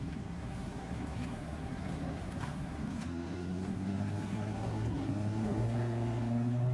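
Car engines running as vehicles drive slowly past close by on a rough dirt road. The engine hum grows louder and rises slightly in pitch over the last few seconds.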